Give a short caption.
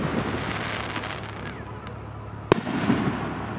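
Aerial fireworks display.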